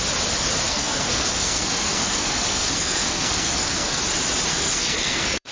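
Steady, loud rush of a wide waterfall in full flow, pouring over many rock ledges into a pool. The sound cuts out abruptly for an instant just before the end.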